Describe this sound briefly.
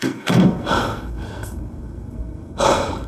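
A door latch clicks as the door is opened.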